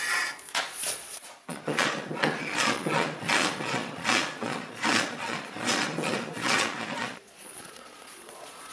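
Hand jack plane taking repeated strokes along a long mahogany boat stringer, about two shaving strokes a second, then stopping near the end.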